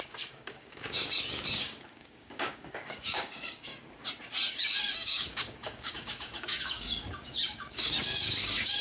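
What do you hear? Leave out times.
Zebra finches bathing in a running pet water fountain: wet wing-fluttering and splashing in bursts, over the trickle of the fountain, with the finches calling throughout.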